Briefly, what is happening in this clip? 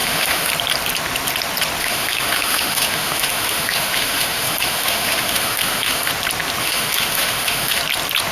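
Ragdoll cat lapping water from a small bowl, a quick regular run of tongue clicks.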